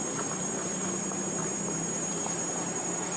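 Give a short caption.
Steady high-pitched drone of insects.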